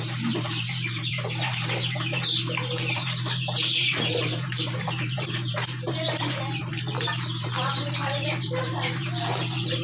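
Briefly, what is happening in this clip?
Hands mixing and eating rice and curry from steel plates.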